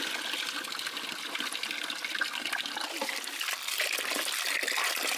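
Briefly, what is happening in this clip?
Water trickling and splashing, growing steadily louder over the half minute, with scattered clicks.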